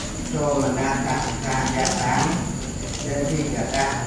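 A monk reciting a text aloud in long, drawn-out phrases, with a sharp click just after the start.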